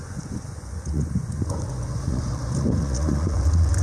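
A vehicle's engine running as it drives along a snowy street, a low hum that grows steadily louder as it approaches and peaks near the end. Gusty wind buffets the microphone throughout.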